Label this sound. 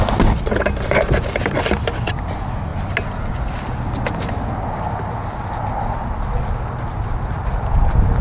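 handling noise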